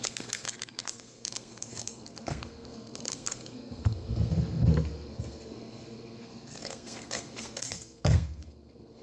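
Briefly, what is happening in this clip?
Foil Pokémon booster pack being cut open with scissors and handled, the wrapper crinkling and rustling in quick small crackles.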